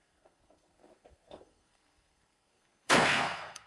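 A single shot from an MP-156 inertia-operated semi-automatic shotgun firing a Poleva-3 slug. It is a sudden, loud report about three seconds in, which rings out and fades.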